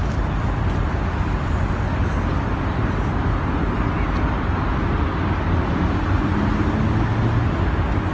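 Steady low rumble of waterfront ambient noise, with a faint low hum coming up over it in the last two seconds.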